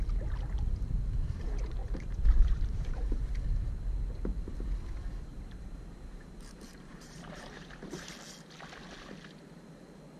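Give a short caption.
Paddling a paddle ski: paddle strokes and water trickling and lapping against the hull, with scattered small splashes.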